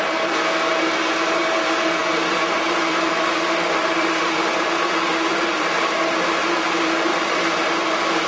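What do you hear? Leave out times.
Kitchen utensils and dishes clink and knock.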